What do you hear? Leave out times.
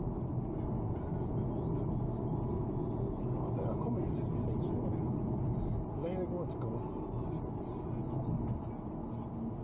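Steady engine and tyre noise heard inside a car cruising at around 70 km/h, with faint talk underneath.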